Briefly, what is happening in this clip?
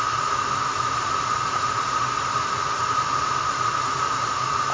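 Water boiling in a pot: a steady hiss with a few faint ticks.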